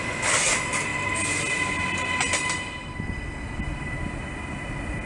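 Queensland Rail electric suburban train passing close by: loud rushing wheel-on-rail noise with several sharp clicks and a steady high whine. About three seconds in the noise drops suddenly to a quieter rumble, the whine still present, as a New Generation Rollingstock train runs into the station.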